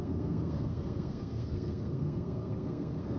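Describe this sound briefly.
Car cabin noise while driving: a steady low rumble of engine and tyres heard from inside the car.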